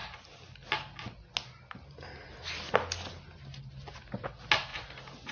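Handling noise on a phone's microphone: an irregular scatter of clicks, taps and short rubs as the phone is held and handled, over a faint low hum.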